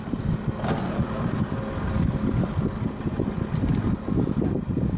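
Steady low machinery rumble with wind gusting on the microphone, and a brief hiss about a second in.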